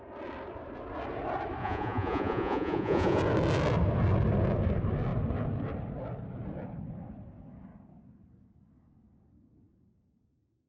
Eurofighter Typhoon Flyby 005 – Close Proximity
A recording of a flyby of a Eurofighter Typhoon – a modern jet engine fighter airplane – at an airshow in Berlin, Germany. Recorded at ILA 2022.
Aircraft, Aviation, Engine, Eurofighter, Flight, Flyby, Fuel, Jet-Engine, Manoeuvre, Roar, Stunt, Typhoon